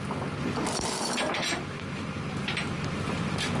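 Steel tow chain clinking and rattling several times as it is handled and hooked around a truck axle, over the steady low hum of an idling engine.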